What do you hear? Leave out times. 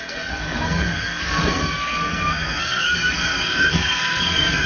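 Cordless stick vacuum running on a wood floor.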